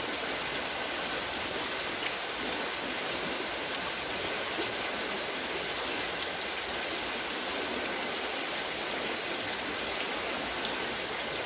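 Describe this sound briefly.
Water splashing steadily as it pours from the scoops of a wooden water-lifting wheel (Wasserschöpfrad), an even rushing with no breaks.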